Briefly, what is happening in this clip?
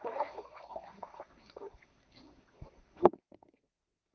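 Muffled underwater gurgling, bubbling and splashing of pool water, heard through a waterproof camera housing as a German shorthaired pointer dives down to it. After a sharp click and a brief gap, irregular loud knocks and clacks follow as the dog's teeth grip and carry the camera housing.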